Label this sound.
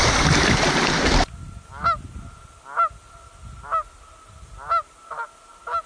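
goose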